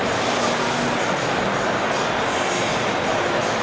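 Steady, even rumbling noise of a large indoor exhibition hall, with no distinct events standing out.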